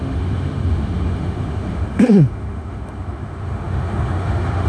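A single loud cough close to the microphone, a little over one and a half seconds in, over a steady low rumble of passing road traffic.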